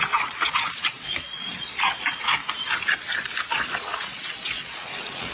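Giant panda chewing a bamboo shoot: irregular crunching and snapping bites, thinning out about four and a half seconds in.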